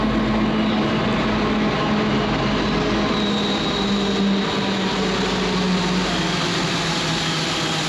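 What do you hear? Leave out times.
Santiago Metro Line 2 rubber-tyred train running through the station, a steady loud running noise with motor whine tones slowly shifting in pitch.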